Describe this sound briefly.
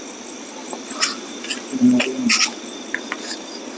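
Night insects, crickets, chirping steadily and faintly.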